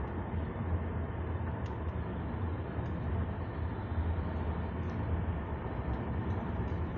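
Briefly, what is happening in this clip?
Loud tyre and road noise inside a car's cabin at freeway speed, with the engine's low hum beneath.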